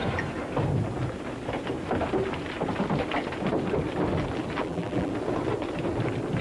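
A heavy truck rumbling down a steep, rocky slope, with loose stones and gravel crackling and clattering under it.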